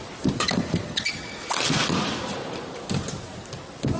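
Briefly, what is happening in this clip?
Badminton rackets striking the shuttlecock in a rally.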